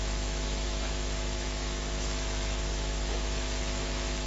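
Steady electrical hum with a layer of hiss, unchanging throughout.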